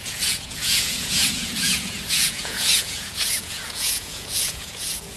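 Long carbon fishing pole being pushed out hand over hand, sliding with a run of short rubbing swishes, about three a second.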